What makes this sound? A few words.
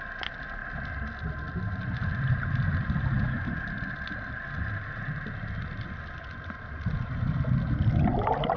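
scuba bubbles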